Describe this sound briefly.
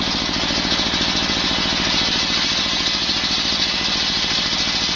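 Circular sawbench driven by a stationary diesel engine, ripping coconut-wood planks: a steady high-pitched saw noise over the engine's low, even running. The saw's sound shifts a little several times as the wood is pushed through the blade.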